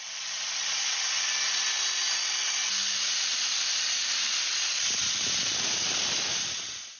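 Spinning grinding wheel grinding the rusty, pitted steel blade of a kukri, a steady high grind over a motor hum. It fades in at the start, turns rougher and heavier about four and a half seconds in, and cuts off just before the end.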